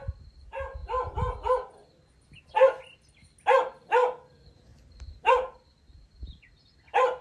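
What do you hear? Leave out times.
A dog barking repeatedly just outside a tent at night, about a dozen short barks, some in quick runs of two to four, as it runs around the tent keeping guard.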